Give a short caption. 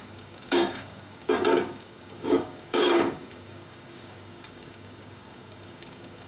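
A frying pan knocking and scraping against the metal grate of a gas stove as it is moved about on the burner.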